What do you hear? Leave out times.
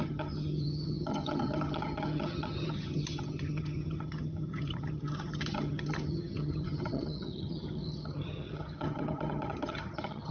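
Eating by hand: a crisp flatbread torn apart with the fingers and food picked from the plate and chewed, giving small crackling clicks in several bursts.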